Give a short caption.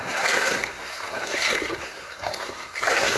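Shallow muddy water sloshing and splashing around a person's legs as he wades, in irregular surges.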